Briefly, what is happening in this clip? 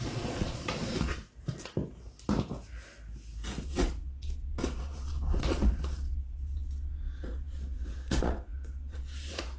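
A knife slicing through packing tape on a cardboard shipping box, with scraping, tapping and crinkling of the cardboard as it is cut and handled.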